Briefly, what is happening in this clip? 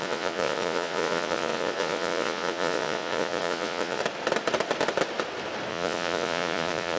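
Street firecrackers and aerial fireworks shells going off in a dense, rapid run of cracks and bangs.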